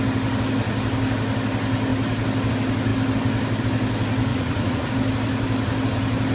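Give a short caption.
Steady low electrical hum with fan-like hiss from a CNC milling machine and shop equipment standing at idle. The level stays even, with no cutting or other sudden sounds.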